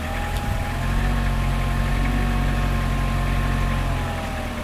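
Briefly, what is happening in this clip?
Heavy vehicle engine running under load.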